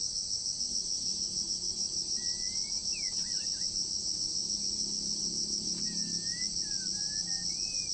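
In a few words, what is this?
insects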